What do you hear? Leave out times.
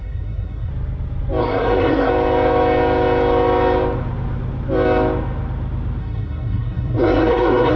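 Diesel locomotive horn sounding the grade-crossing signal, long, long, short, long, over the steady low rumble of the passing train. The horn's several notes sound together as one chord.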